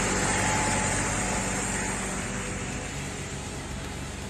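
A motor vehicle's engine running close by, a steady hum under a broad rushing noise that slowly fades.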